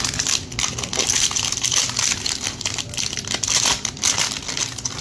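Foil wrapper of a Topps baseball card jumbo pack crinkling and crackling as it is handled and torn open by hand, a dense run of sharp rustles.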